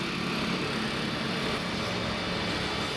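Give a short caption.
Boeing 787-8 Dreamliner jet engines at takeoff thrust, a loud steady roar with a low drone as the airliner rolls down the runway and lifts off.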